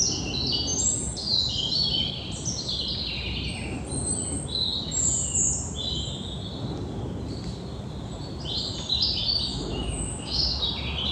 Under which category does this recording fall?
Soundscapes > Nature